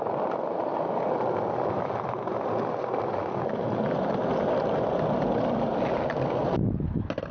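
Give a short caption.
Skateboard wheels rolling over stone plaza paving, a steady gritty rumble with frequent small clicks.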